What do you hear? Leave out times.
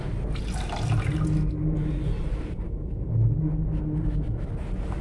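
Ube-flavored condensed milk poured from a pouch into a wok of coconut cream, a liquid pouring sound over a steady low hum that comes and goes.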